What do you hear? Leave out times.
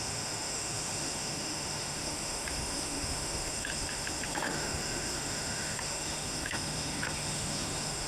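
Steady high-pitched rainforest insect chorus.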